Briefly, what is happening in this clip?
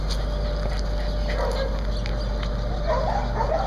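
Dogs barking and yipping in short clusters of calls, over a steady low rumble.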